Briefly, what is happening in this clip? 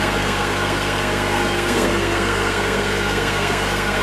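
Massey Ferguson 1020 compact tractor's diesel engine running steadily at a constant speed while hitched to a firewood processor.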